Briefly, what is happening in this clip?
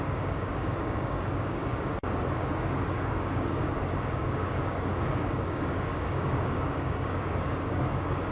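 Steady driving noise of a car at highway speed, heard from inside the car: tyre and road noise over a low engine hum.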